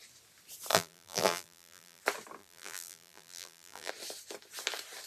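Skeins of yarn being handled and rearranged in the hands: a string of soft, brief rustles, the loudest about a second in.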